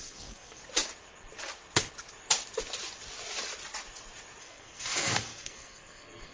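Footsteps pushing through dry forest undergrowth: leaves rustling and twigs snapping, with a few sharp cracks and a longer rustle of brush about two-thirds of the way in.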